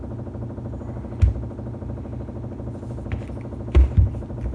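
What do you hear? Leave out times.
Handling of a gimbal tripod head's metal parts as a knob is spun off by hand.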